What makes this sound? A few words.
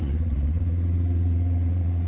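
UTV engine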